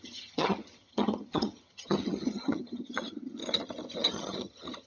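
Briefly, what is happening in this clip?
Hollow fired clay bricks clinking and knocking against one another as they are lifted off a stack and set down, in irregular sharp knocks.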